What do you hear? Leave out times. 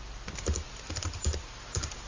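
Typing on a computer keyboard.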